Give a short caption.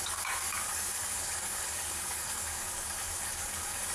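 Tomato and pepper sauce simmering in a frying pan with a steady sizzle, broken by sharp clicks and clinks as eggs are cracked against a small ceramic dish.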